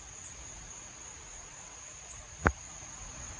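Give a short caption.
Night insects trilling steadily at a high pitch.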